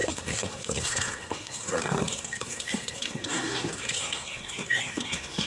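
A water buffalo gives a short, low call about midway, amid faint scuffs and clicks.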